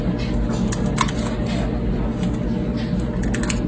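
Light, irregular plastic clicks and taps as hands work the plastic body of a 1/32 slot-car race truck loose from its chassis, with a quick run of clicks near the end.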